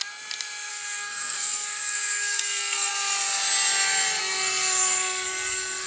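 Twin 50mm electric ducted fans of an R/C Boeing 757 model in flight: a steady high-pitched whine whose pitch shifts only slightly.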